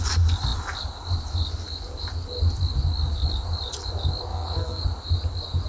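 Crickets chirping in a steady high trill, over a faint low rumble with a few soft bumps.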